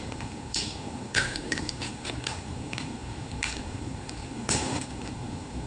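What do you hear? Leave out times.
Plastic lipstick tubes handled: caps pulled off and the tubes tapped and clicked, giving a scattered series of sharp clicks.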